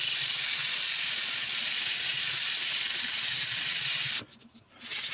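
Coarse sandpaper rubbed by hand over a Yamaha Virago 250's aluminium engine casing, a steady scratchy hiss that stops briefly about four seconds in and then starts again. It is scouring off oxidation that has bubbled up under the paint.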